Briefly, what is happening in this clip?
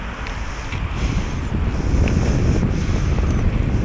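Wind buffeting the microphone of a camera moving along a road, a steady heavy rumble.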